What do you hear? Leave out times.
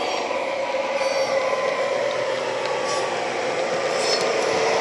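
Model CIE A Class diesel locomotive's DCC sound decoder playing a running diesel engine through the model's small onboard speaker, mixed with its wheels rolling on the track.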